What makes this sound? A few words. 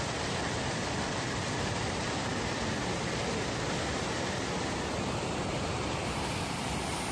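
fountain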